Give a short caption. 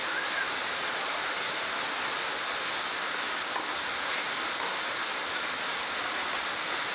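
Steady, loud hissing noise, strongest in the high treble.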